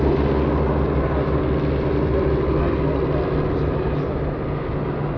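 Westland Scout and Sioux helicopters flying in formation with a single-engine propeller plane: a steady drone of engines and rotor blades that slowly fades as the formation moves away.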